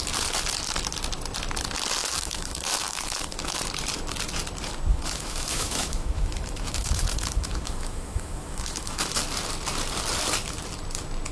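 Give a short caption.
Clear plastic bags crinkling in irregular bursts as bagged squishy toys are picked up, turned over and rummaged through in a pile.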